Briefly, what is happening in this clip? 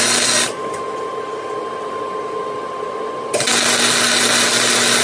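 Electric arc welding on steel: three bursts of crackling hiss as an angle brace is welded onto the go-kart's brake bracket.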